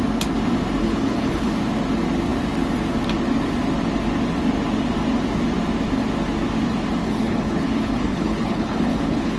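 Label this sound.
wood stove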